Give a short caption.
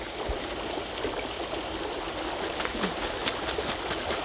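Steady running water at a bird pool, a continuous stream-like trickle, with a few brief soft low sounds over it.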